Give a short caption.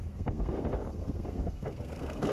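ATV engines running as a quad drives through shallow river water and climbs onto a snowy bank, with a steady low rumble and scattered knocks.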